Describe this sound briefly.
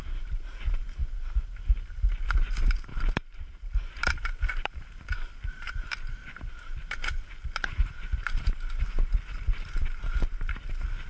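Mountain bike ridden fast down rough forest singletrack: the bike rattles and knocks constantly over roots and rocks, over a low rumble from the tyres on dirt. A steady high whir runs underneath.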